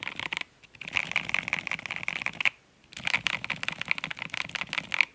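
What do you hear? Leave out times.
Typing on an ACGAM FancyAlice66 Alice-layout mechanical keyboard with clear keycaps.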